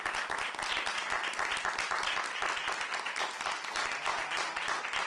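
A small seated audience clapping their hands in steady applause, dense overlapping claps with no single rhythm.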